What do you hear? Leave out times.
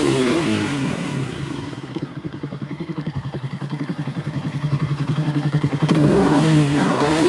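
Yamaha YZF-R125's 125 cc single-cylinder four-stroke engine, breathing through an aftermarket Akrapovic silencer, blipped up and down a couple of times.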